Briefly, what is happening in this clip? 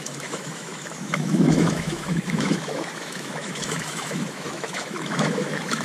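Double-bladed kayak paddle dipping and splashing in calm river water, stroke after stroke, with the water lapping around an inflatable kayak.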